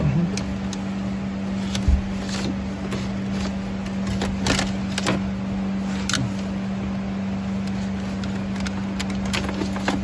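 Hands working a backup-camera cable and plastic dash trim behind a pulled-out car radio: scattered light clicks and rustles over a steady low hum.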